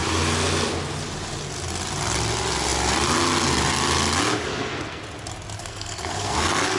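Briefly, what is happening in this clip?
Monster truck engine revving hard in repeated surges, its pitch rising and falling with each blip of the throttle, as the truck drives over a row of crushed cars.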